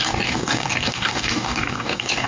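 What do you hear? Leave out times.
Close-miked eating sounds.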